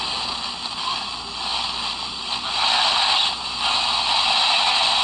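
FM radio static hissing from the small speaker of a SoundGear SGCCR clock radio as its analog tuning dial is turned between stations. The hiss wavers in strength and grows louder about three seconds in.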